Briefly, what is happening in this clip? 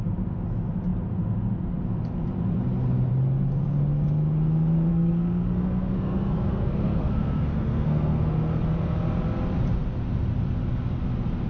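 Engine and road noise inside the cabin of a 2019 Bentley Continental GT at motorway speed.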